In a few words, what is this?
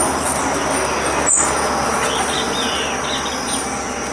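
insects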